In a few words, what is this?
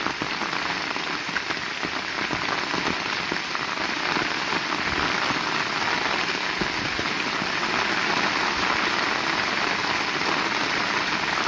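rain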